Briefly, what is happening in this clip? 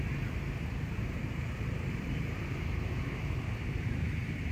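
Motorbike engine running with steady road noise from the moving bike, while other scooters and cars pass in busy street traffic.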